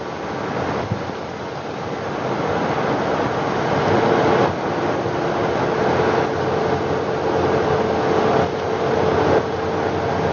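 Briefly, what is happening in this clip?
Steady road and wind noise of a moving car, with a steady drone running through it.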